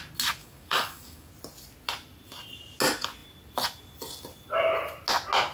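Metal spoon stirring a dry flour-and-spice mix in a bowl, clinking against the bowl in irregular sharp clicks with soft scraping between.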